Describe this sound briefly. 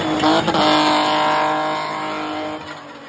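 BMW E30 spinning: its engine held at high revs while the rear tyres spin and squeal.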